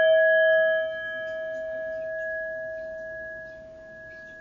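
Metal singing bowl ringing after being struck with a wooden striker: one clear steady tone with a few higher overtones, slowly fading away, the higher overtones dying out first.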